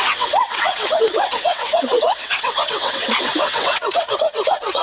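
A dense chorus of short chirping animal calls, several a second and overlapping, over a steady high insect drone.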